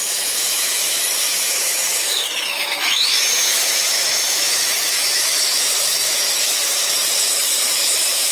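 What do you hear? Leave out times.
Festool DSC-AG 125 wall chaser with diamond discs cutting a pair of parallel slots in plaster for a cable channel.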